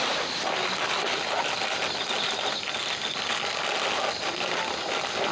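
Many small clicks and clatters over steady chirping of crickets.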